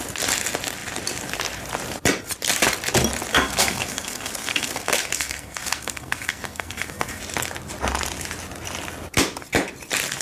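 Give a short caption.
Dyed gym chalk blocks crushed and crumbled in the hands: a dense, continuous crunching and crackling of chalk breaking up, with many sharp snaps as pieces break and grit is squeezed between the fingers.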